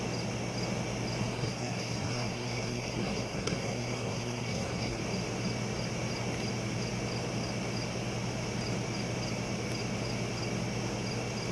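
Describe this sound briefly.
Crickets chirping in an even, regular rhythm over a steady low hum and hiss.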